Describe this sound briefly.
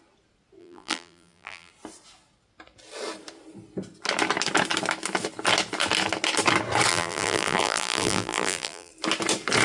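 Plastic corn starch bag crinkling and crackling in the hand as the starch is shaken out of it into a bowl. It comes in crackly bursts.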